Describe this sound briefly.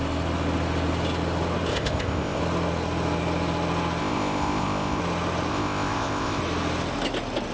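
Heavy diesel engine of a construction machine running steadily under load.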